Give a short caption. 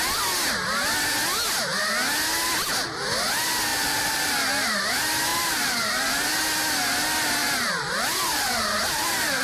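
GEPRC Cinelog 35 cinewhoop FPV drone's motors and propellers whining, the pitch rising and falling constantly with the throttle.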